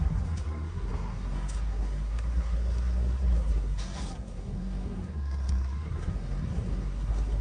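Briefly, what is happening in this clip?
UAZ off-road vehicle driving over a rough, rocky mountain track, heard from inside the cabin: a loud, steady rumble of engine and road, with occasional sharp knocks and rattles from the bumps.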